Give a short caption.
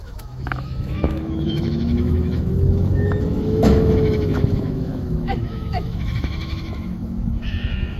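Sheep and goats bleating again and again in the background, short wavering calls scattered through the whole stretch, over a steady low drone.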